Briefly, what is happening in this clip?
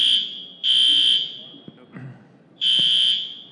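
Fire alarm sounding a loud, high-pitched beep in the temporal-three pattern.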